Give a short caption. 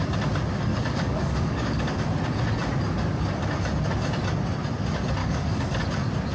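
Freight train of open wagons loaded with long rails rolling past, a steady noise of wagon wheels on the track.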